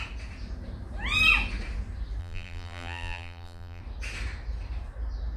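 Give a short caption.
Small kitten mewing.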